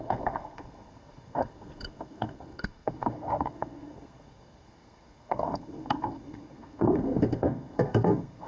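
Steel wrench and pulley holding tool clicking and clinking on the nut of an RS800 CVT transaxle's driven pulley shaft as the nut is tightened to torque. The clicks come in clusters, with a pause in the middle and a louder clatter of metal near the end.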